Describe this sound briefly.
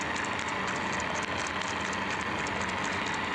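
Steady hiss and crackle of a 1930s optical film soundtrack with no speech.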